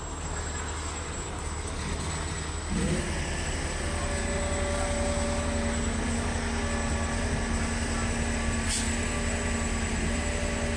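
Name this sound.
truck engine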